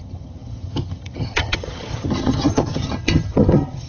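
A few sharp knocks and some rattling clatter from fishing gear being handled in a boat: a plastic bucket and its wire handle, and a measuring board being set down, with the loudest knocks just past the middle.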